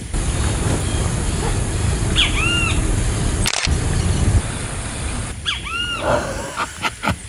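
A bird giving short, arching call notes a few seconds apart, with sharp clicks of a camera shutter around the middle and a quick run of them near the end. A steady hiss lies under the first half.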